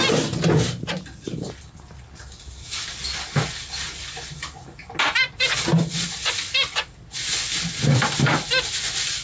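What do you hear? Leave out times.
Zebra finches calling.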